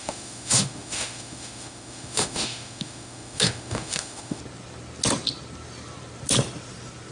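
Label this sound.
slime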